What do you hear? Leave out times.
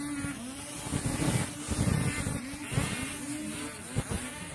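A pack of two-stroke racing snowmobiles passing close, their engines revving up and down in pitch.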